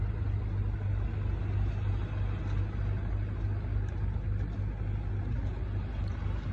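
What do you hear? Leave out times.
An engine running steadily with a low hum.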